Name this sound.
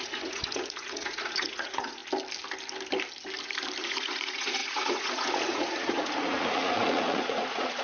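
deep fryer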